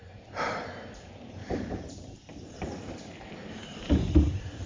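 Mountain bike tyres rolling over dirt and wooden ramps, louder about four seconds in as the bike passes close by.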